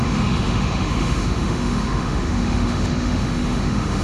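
Steady engine and tyre noise of a vehicle driving along, heard from inside the cab: a constant low hum with an even road rumble.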